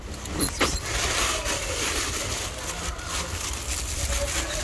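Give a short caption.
A car passing on the street.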